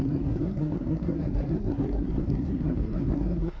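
2016 Honda CBR1000RR SP's inline-four engine idling steadily through an SC Project full-system titanium exhaust, heard close at the muffler. It cuts off suddenly just before the end.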